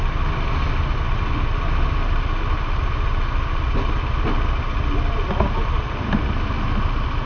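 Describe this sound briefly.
Steady low rumble of vehicle engines waiting at a red light.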